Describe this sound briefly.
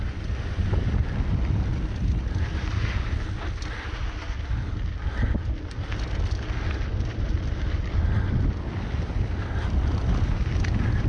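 Wind buffeting the microphone of a camera on a downhill mountain bike riding fast over dry dirt singletrack, a steady low rumble with the hiss of tyres on dirt and a few short clicks and rattles from the bike.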